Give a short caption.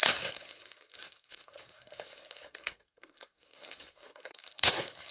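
A few light knocks of a wooden spoon in an empty pan.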